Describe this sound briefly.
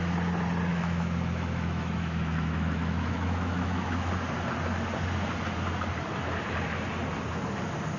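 Steady vehicle noise outdoors.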